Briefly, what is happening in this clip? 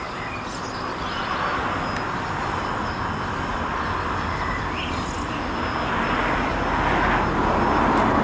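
DJI Phantom quadcopter's four electric motors and propellers buzzing steadily in flight, a hum of several low tones over a whooshing blade noise.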